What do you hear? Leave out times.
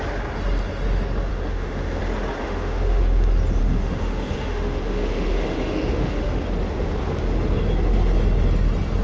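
Two coupled South Western Railway Class 159 diesel multiple units arriving and running past along the platform.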